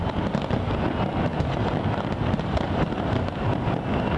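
Aerial fireworks display, many shells bursting in quick succession so that their reports merge into a continuous low rumble, with crackling on top.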